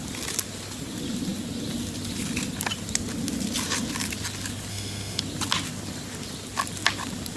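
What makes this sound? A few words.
campfire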